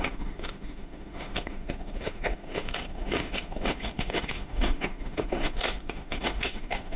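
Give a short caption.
A person chewing and biting food, with wet mouth smacks and crunching. A few sharper clicks come from a metal fork in a plastic food container.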